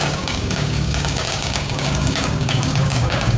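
Curry leaves, dried red chillies and mustard seeds crackling and spluttering in hot oil in a kadai, with many irregular sharp pops over a steady sizzle: the tempering stage of a Kerala mango pickle.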